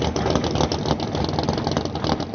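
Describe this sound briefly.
Engine running at idle, a rapid pulsing exhaust beat that holds steady throughout.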